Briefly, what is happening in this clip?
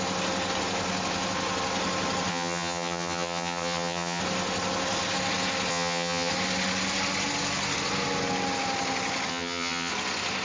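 Tractor engine running steadily at working revs while pulling a potato ridger through the field, heard from the driver's seat.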